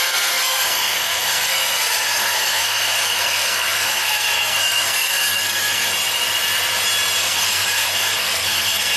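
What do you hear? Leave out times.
Handheld electric circular saw cutting through a thick timber brace: it starts suddenly and runs steadily, a rasping cut with a steady high whine from the blade and motor.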